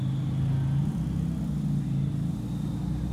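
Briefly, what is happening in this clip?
A car engine running steadily with a low, even rumble and no revving.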